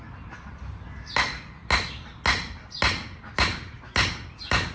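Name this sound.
chopping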